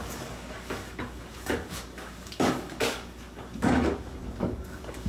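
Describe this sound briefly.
Scattered clicks, knocks and clatter of plastic containers being handled on a kitchen counter: a scoop working in a tub of protein powder, and lids and bottles being picked up and set down.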